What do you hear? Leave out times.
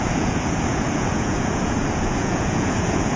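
Ocean surf: waves breaking and washing in the shallows, a steady, continuous rushing.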